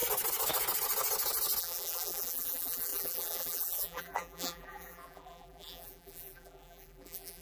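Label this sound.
sandpaper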